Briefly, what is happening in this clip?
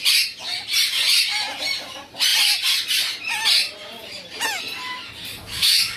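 Baby African grey parrots squawking: harsh, scratchy calls repeated over and over.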